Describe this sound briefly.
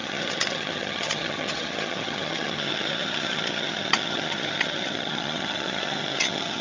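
Wood fire crackling in a Dakota fire pit: a steady hiss with scattered sharp pops.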